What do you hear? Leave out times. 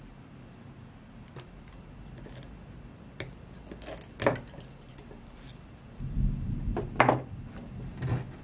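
Scattered clicks, clinks and light knocks from an electric scooter hub motor stator and its axle being handled on a workbench.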